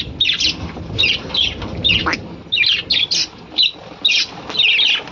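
A flock of budgerigars calling: a quick run of short, harsh squawks and chirps, several a second.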